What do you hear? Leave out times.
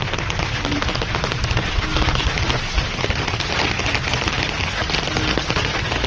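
Steady rain pattering, many fine drop clicks over an even hiss, with a low rumble beneath.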